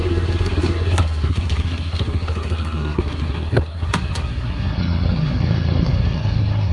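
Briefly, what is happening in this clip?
Side-by-side utility vehicle's engine running steadily as it drives, a low hum throughout.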